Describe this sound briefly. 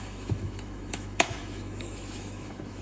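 A few sharp clicks and knocks as a microwave oven door is opened and a plastic Sistema rice steamer is handled and set inside.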